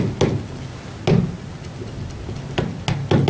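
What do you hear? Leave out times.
Pen tapping and clicking against the glass of a touchscreen display while handwriting.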